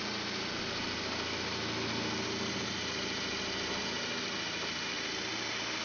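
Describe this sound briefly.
A 20V cordless drill runs steadily at full speed, boring a hole through a pickup truck's rear body panel.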